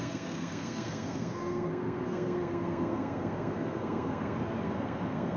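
Steady running noise from a drill rig's machinery, with a faint thin whine coming in about two seconds in.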